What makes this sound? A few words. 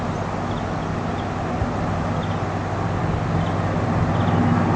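diesel locomotive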